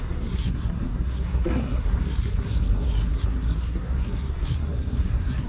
berlin: mergenthalerring - A100 - bauabschnitt 16 / federal motorway 100 - construction section 16: destroyed allotment
sparrows, crows, local trains, steps in the frozen snow and the distant drone of traffic
the motorway will pass through this point
the federal motorway 100 connects now the districts berlin mitte, charlottenburg-wilmersdorf, tempelhof-schöneberg and neukölln. the new section 16 shall link interchange neukölln with treptow and later with friedrichshain (section 17). the widening began in 2013 (originally planned for 2011) and will be finished in 2017.
sonic exploration of areas affected by the planned federal motorway a100, berlin.
january 2014